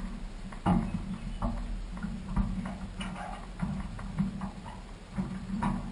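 Irregular knocks and clicks from a DHC-2 Beaver floatplane's float and cabin as a person climbs from the float into the cockpit, with the engine stopped. The sharpest knocks come about half a second in and near the end.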